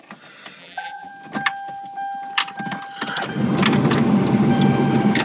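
Car keys jangling at the ignition of a 1992 Geo Prizm, with a steady high warning tone coming on about half a second in as the ignition is switched on. In the last two seconds a rough rumbling noise starts and then stops abruptly.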